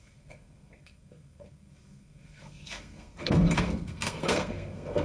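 Hotel room door being opened by its metal lever handle: a loud clack of the latch about three seconds in, followed by a few more knocks and rattles as the door swings open.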